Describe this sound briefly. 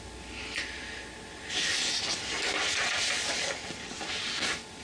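Paper and clear plastic project bags rustling and crinkling as they are handled and sorted, with a few sharp clicks mixed in.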